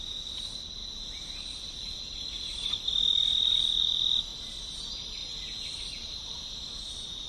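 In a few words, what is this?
insects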